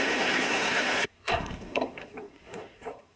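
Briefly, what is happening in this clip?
Mini lathe boring inside a metal part.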